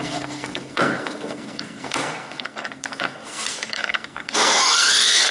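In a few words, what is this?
electric motor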